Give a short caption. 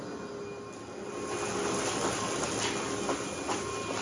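Workhorse upright vacuum cleaner running with a steady drone and whine, with scattered crackles and rattles of debris being picked up.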